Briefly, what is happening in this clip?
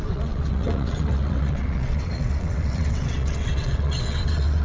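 Engines of heavy road-construction machinery running steadily.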